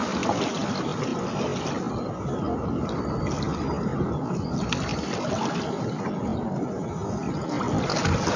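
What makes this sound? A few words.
water waves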